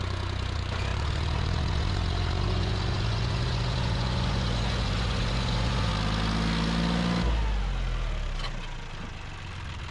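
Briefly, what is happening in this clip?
John Deere 5050D tractor's three-cylinder diesel engine running hard under load, pulling a heavily loaded soil trolley.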